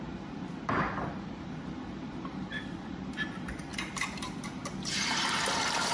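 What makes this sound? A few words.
frying eggs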